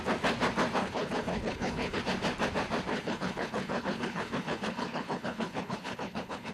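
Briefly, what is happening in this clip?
Steam locomotive working hard.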